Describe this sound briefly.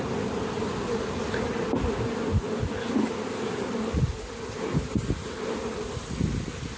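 Honey bees from an open, crowded nuc box humming steadily.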